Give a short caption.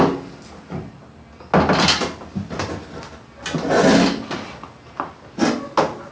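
Repeated clunks and scraping of washing machine parts being handled and fitted back together, about six separate bouts of knocking with short pauses between.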